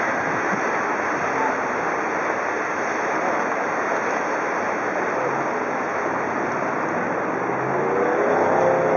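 Many motorboats running together on the river: a steady rushing mix of outboard engines and churning wake water. In the last two seconds a single engine's hum grows louder.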